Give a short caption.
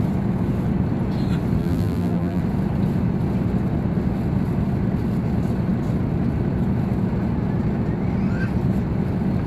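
Diesel engine of a rear-engined intercity coach running steadily at low revs, heard close to the engine compartment at the back of the bus.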